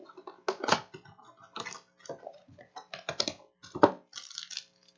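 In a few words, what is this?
card pack wrapper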